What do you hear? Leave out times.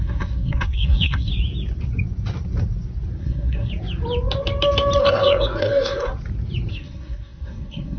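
Young Jersey Black Giant chicks peeping in quick, high runs.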